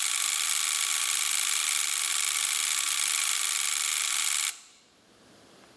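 Three HLS-14F3L 5 V relays wired as a ring oscillator, their contacts chattering so fast that they make a steady buzz. It stops abruptly about four and a half seconds in.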